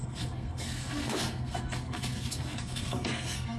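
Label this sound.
cat paws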